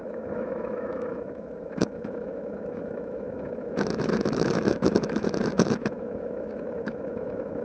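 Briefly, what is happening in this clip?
Bicycle riding noise on an asphalt path, picked up by a camera mounted on the bike: a steady hum of rolling tyres and wind.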